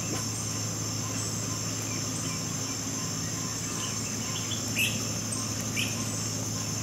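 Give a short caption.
Swamp ambience: a steady high-pitched insect chorus over a low steady hum, with a few short, sharp bird calls.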